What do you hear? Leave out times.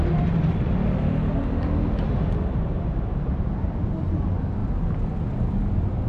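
Busy city street ambience: steady traffic noise from cars and scooters, with indistinct voices of passers-by.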